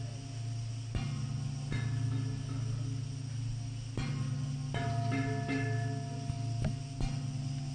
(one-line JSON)
{"title": "Epar.Od. Mourtzanas-Anogion, Garazo, Greece - Metallic door playing", "date": "2017-08-12 14:52:00", "description": "Playing with the dynamics of a metallic door.", "latitude": "35.35", "longitude": "24.79", "altitude": "252", "timezone": "Europe/Athens"}